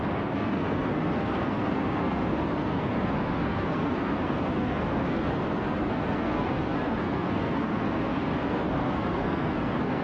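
Steady, unchanging drone of a Cessna T310R's twin engines and airflow, heard inside the cabin.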